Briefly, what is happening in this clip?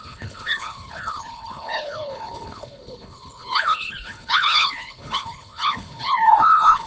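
A litter of seven-week-old Brittany puppies whining and yipping, many short overlapping whines that slide up and down in pitch.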